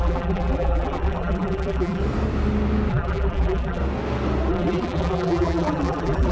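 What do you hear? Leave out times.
Doosan wheeled excavator's diesel engine running steadily under load while digging, with a hydraulic whine that rises and falls as the boom and bucket move.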